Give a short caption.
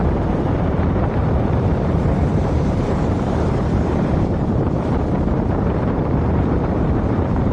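Motorcycle engine running on the move through traffic.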